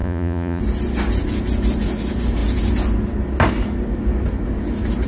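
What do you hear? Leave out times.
Salt and pepper shakers shaken over a plate of chicken and rice, in two runs of quick, even rattling strokes.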